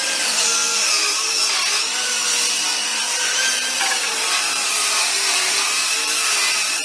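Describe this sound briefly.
Hercules 7-1/4-inch cordless brushless circular saw, fitted with a 24-tooth framing blade, making a rip cut along a wooden board. Its whine runs steadily under load, dipping slightly in pitch a couple of times as it is pushed, and it cuts through easily without bogging down.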